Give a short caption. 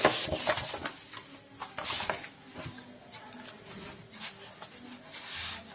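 Pages of a printed book being leafed through and handled.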